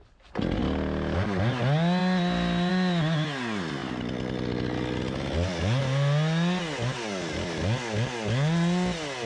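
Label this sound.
chainsaw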